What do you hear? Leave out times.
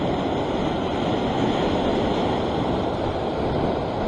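Sea surf washing and foaming against the rocks below, with wind on the microphone.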